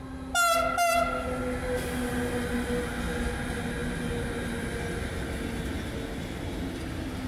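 Two short blasts of a Siemens Vectron electric locomotive's horn about half a second in, a greeting to the trainspotter. Then the steady rolling noise of the locomotives and intermodal freight wagons passing slowly, with a low steady hum that fades out about six and a half seconds in.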